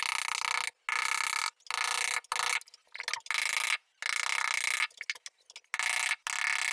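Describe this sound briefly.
Hand sanding of a carved wooden door panel with a sandpaper-wrapped wooden block.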